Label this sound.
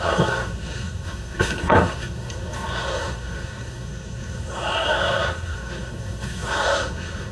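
human breathing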